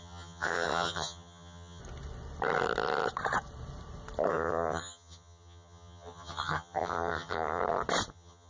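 Boston Terrier grumbling and grunting at its owner in a string of short bursts, each lasting about half a second to a second.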